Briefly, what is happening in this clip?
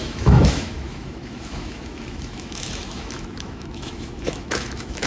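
Clear plastic poly bag crinkling and rustling in irregular bursts as a folded jacket is slid into it and wrapped.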